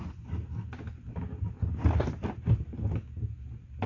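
Light clicks, scrapes and knocks of a 3D-printed plastic hive frame being handled as a foundation sheet is slid into its groove, with a sharper knock about four seconds in.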